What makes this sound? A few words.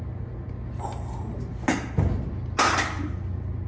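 plastic container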